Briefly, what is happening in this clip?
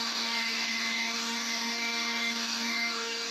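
Hyundai blender motor running steadily at full speed, grinding cumin seeds to powder in its small plastic grinder jar: an even, high motor hum over the rush of the spinning blades and seeds.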